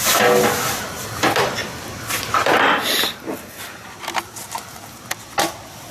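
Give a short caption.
Handling noises in a workshop: scattered knocks, clunks and scrapes as things are moved about on and around the bench, with a few sharp clicks.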